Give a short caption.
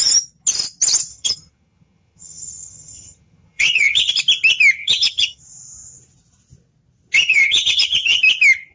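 Orange-headed thrush (anis merah) singing in full voice.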